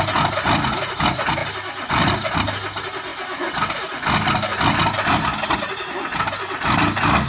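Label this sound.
diesel engine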